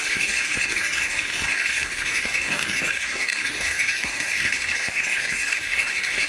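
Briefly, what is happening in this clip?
A flock of birds chattering continuously, a dense steady chorus of calls, with a few faint clicks scattered through it.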